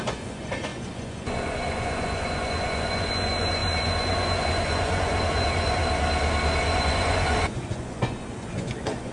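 Passenger train running on the tracks, heard from the open coach doorway. Wheels click over rail joints, with a steady rumble and a thin, steady high tone in the middle stretch. The sound changes abruptly twice, at cuts between shots.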